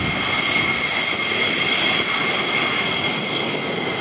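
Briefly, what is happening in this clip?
F-15 fighter's twin jet engines running steadily at taxi power: a high whistling whine over a continuous rushing noise.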